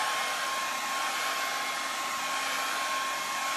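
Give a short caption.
Hair dryer blowing poured acrylic paint across a canvas: a steady rush of air with a constant whine on top.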